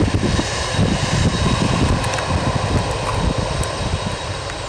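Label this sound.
jet engine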